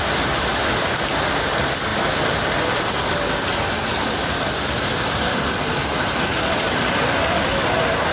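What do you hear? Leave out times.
Steady hiss of falling and splashing water in a swimming pool.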